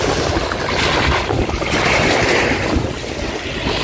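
Small Baltic Sea waves breaking and washing up a sandy shore, the surf swelling to a peak about halfway through and then drawing back.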